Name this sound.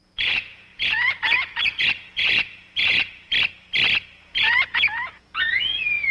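bird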